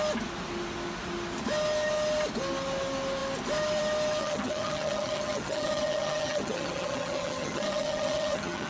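Motors of a Picnic automated pizza-assembly machine whining in a series of short steady tones, about one a second, stepping between a higher and a lower pitch as pepperoni slices are dispensed onto the pizza.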